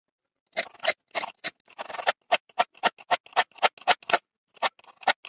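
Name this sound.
metal file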